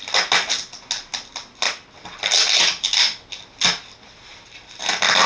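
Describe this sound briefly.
A box and its packaging being handled and torn open by hand: irregular bursts of crackling, rustling and ripping.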